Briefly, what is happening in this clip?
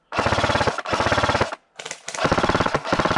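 Airsoft electric gun firing on full auto.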